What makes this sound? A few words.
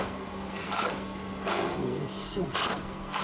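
sewing machine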